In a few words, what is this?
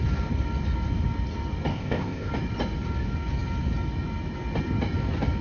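freight train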